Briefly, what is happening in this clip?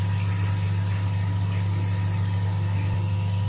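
Steady low electric hum, like a small mains-powered motor running in a bathroom, over a faint hiss of water in a bathtub.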